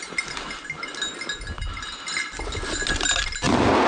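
A small bell on a hunting dog's collar tinkling as the dog works through the cover. About three and a half seconds in comes a single loud shotgun shot with a long fading tail.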